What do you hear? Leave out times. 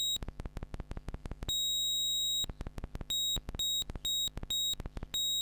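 Doepfer Eurorack VCO square wave with its pitch switched by a square-wave LFO, jumping up and down between a very high-pitched tone and a low buzz of rapid clicks, flipping several times at uneven intervals.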